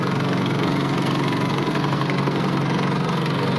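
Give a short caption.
Electric-motor-driven mini coir fibre extraction machine running at speed with a steady low hum while a coconut husk is shredded through it into coir fibre and pith.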